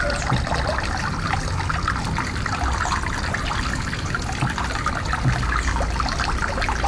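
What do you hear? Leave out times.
Filtered water from a small pond pump trickling steadily back into a garden pond.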